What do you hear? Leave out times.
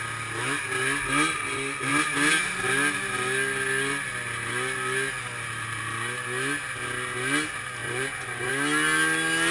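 Arctic Cat M7 snowmobile's two-stroke engine under way in snow, revving up and down again and again with the throttle.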